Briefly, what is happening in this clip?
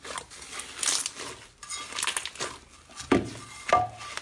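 Slime being pressed, stretched and pulled out of a tub by hand, making dense crackling with scattered sharp pops.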